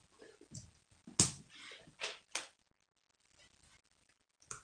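K'nex plastic rods, gears and connectors clicking as they are handled and snapped together: a few short, sharp clicks, the loudest about one and a half seconds in, then a lull before one last click near the end.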